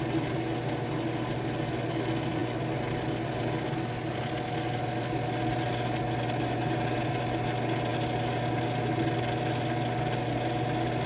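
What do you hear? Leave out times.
Drill press running steadily, its twist bit boring through a steel grade 2 bolt clamped in a vise. The motor gives a steady hum with a constant tone.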